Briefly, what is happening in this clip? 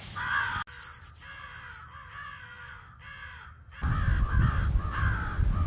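Crows cawing over and over in a steady series.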